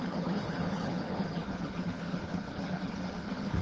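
Handheld gas canister torch burning with a steady hiss as it heats the steel tines of a forged grappling hook so they can be bent.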